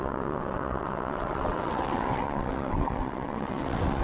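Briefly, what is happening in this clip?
Wind buffeting the microphone in a steady low rumble.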